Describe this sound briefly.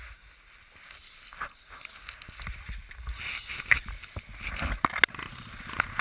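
Dirt-bike engines running at idle.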